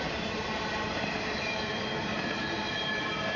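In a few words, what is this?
freight train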